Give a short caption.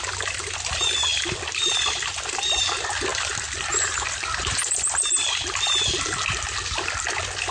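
Garden fountains trickling under songbirds calling: many short repeated chirps.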